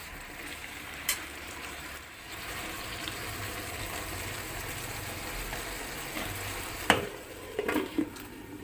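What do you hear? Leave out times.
Leafy greens sizzling as they are stir-fried in a metal wok.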